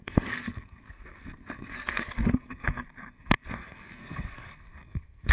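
Handling noise from a camera being moved around on a small boat: a string of sharp knocks and bumps, the loudest near the start and near the end, with rushing noise between them.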